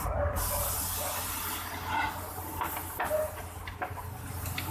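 Wiring being handled under a van's dashboard: faint rustling, then three sharp clicks within about a second, starting nearly three seconds in.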